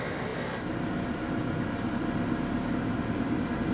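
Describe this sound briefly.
Car driving, with engine and road noise heard from inside the cabin, a steady low rumble and hum that grows gradually louder.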